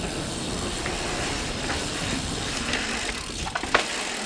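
Mountain bike rolling fast down a paved lane, heard through the rider's action camera: a steady rumble of wind on the microphone and tyres on tarmac, with two sharp knocks from the bike about three and a half seconds in.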